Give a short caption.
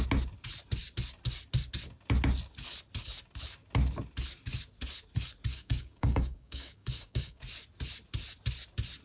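Dome-topped stencil brush rubbing ink through a leaf stencil onto cardstock.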